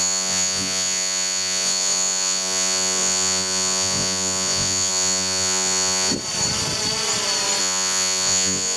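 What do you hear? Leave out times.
DJI Mavic Pro quadcopter's four propellers whining steadily at close range, the pitch wavering.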